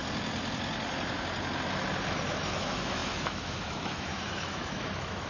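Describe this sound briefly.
Ambulance vans and a pickup ambulance driving slowly past close by, their engines running at low speed.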